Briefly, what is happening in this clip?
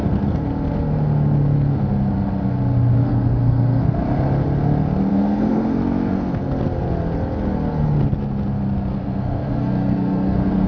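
KTM LC8 V-twin motorcycle engine under way, revving up and dropping back again and again as the rider works the throttle and shifts gears through the bends.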